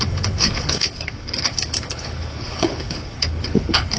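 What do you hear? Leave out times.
A bunch of keys jangling, with sharp metallic clicks at a glass shop door's lock and handle as the door is locked, over a low steady rumble.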